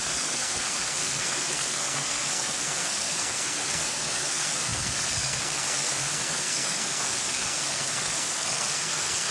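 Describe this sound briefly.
Small garden waterfall: water spilling down a series of stone ledges into a naturalized rock hot-tub pool, a steady, even hissing rush and splash with no breaks.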